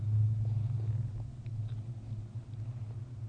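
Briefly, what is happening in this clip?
A series of loud turkey yelps.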